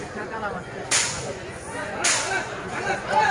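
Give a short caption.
A volleyball struck by hand during a rally.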